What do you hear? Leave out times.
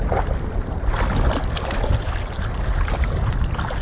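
Sea water sloshing and splashing right at the microphone, with wind on the microphone. Frequent irregular small splashes and drips as a fishing net is lifted and shaken over the water.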